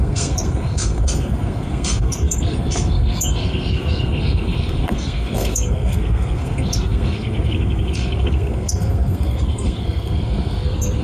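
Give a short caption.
Small birds chirping: scattered short, high call notes over a steady low rumble.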